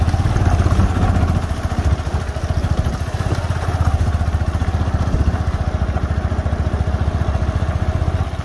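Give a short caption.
Small motor scooter engine running at low speed.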